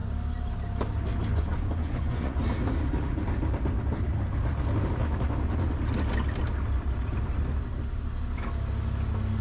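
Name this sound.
diesel engine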